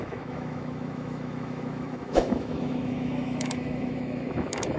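An engine running steadily with a low hum, with one knock about two and a half seconds in and a few short clicks near the end.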